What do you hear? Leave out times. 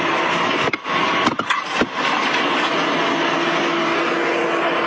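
A few light knocks.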